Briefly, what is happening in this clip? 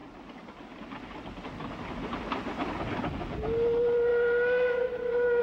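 Steam locomotive running.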